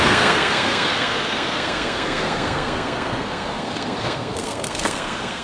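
Small surf on a sand beach: a wave washes up and its hiss slowly fades as the water runs back.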